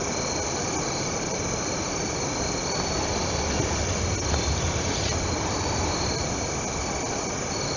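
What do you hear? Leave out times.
Insect chorus of crickets singing.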